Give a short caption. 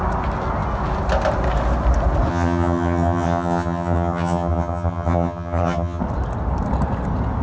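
Skateboard wheels rolling slowly on a rough asphalt path, a steady rumble with a few sharp clacks.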